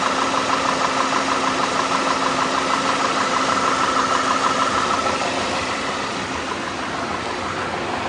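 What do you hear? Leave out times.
2012 Volkswagen Passat's 1.8-litre TSI inline-four engine idling steadily.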